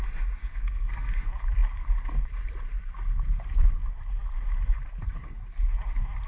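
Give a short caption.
Wind rumbling on the microphone over water sloshing against a small boat's hull.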